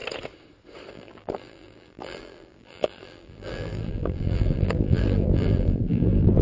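Hands and boots on loose rock scree: scattered clicks, knocks and scrapes of shifting stones. About three seconds in, a loud low wind rumble on the microphone rises and takes over as the climber comes onto the open crest.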